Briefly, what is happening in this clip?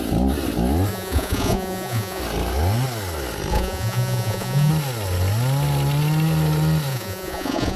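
Chainsaw cutting wood, its engine revving up and falling back over and over.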